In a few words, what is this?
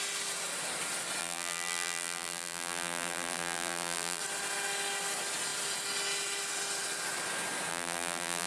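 CNC router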